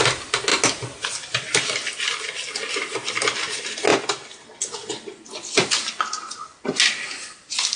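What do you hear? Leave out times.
Small screwdriver working the screws out of a ThinkPad X230's metal touchpad bracket: irregular light metallic clicks, taps and scrapes, with a few short pauses.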